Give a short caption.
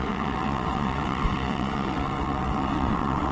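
Wind buffeting the microphone of a mountain bike rolling along an asphalt path.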